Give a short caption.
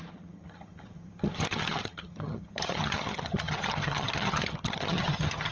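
White packing paper crinkling and rustling as it is pulled open by hand, in two spells with a quieter pause between.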